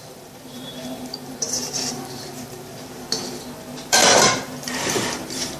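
A metal spoon stirring a crisp puffed-rice bhel puri mixture in a glass bowl, starting suddenly about two-thirds of the way in with a loud scrape and rattle, then continuing more softly. Before it there are only a few faint rustles.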